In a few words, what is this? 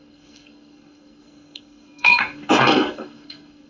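clatter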